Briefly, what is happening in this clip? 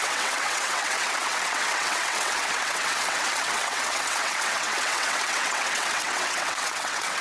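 Conference audience applauding steadily.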